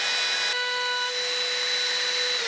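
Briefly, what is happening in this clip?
Table-mounted router running at full speed with a steady high whine over the hiss of dust extraction.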